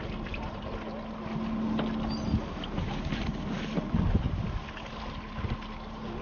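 Wind on the microphone aboard a small fishing boat, with a faint steady hum under it and a few dull knocks, the loudest about four seconds in.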